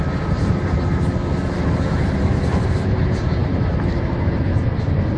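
Volvo B7R coach's diesel engine and road noise heard from inside the cabin while it drives at steady speed: a dense, steady drone, with a faint whine beneath it that steps up in pitch twice in the second half.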